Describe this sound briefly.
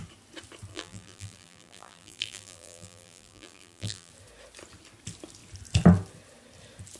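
Close-miked fingers mixing and pressing biriyani rice on a plate: soft wet squishes and small clicks in irregular bouts.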